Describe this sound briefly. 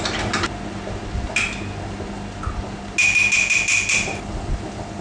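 A spoon clinking and scraping against a mug while gravy is stirred and scraped out, in quick runs of sharp, ringing clinks.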